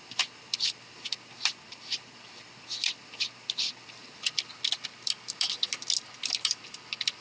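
Hard plastic LEGO pieces clicking and clacking as a small model is handled: a string of irregular sharp clicks, coming thicker in the second half.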